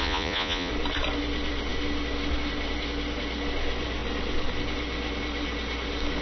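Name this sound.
keyboard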